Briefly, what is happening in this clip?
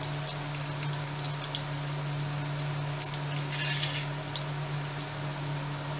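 Whole spices (cumin seeds, cloves and dry fenugreek) sizzling and crackling in hot mustard oil in a pan, a steady hiss with scattered small pops and a few louder ones. A steady low hum runs underneath.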